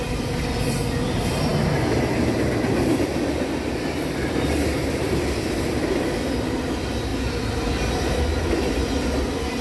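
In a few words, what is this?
freight train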